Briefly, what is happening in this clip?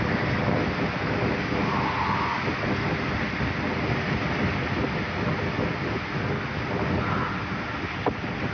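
Sea waves breaking and washing over shoreline rocks, with steady wind buffeting the microphone.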